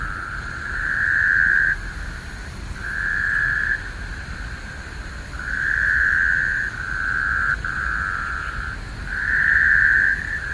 Pingxi District, New Taipei City - The frogs
Pingxi District, 四廣潭, 13 November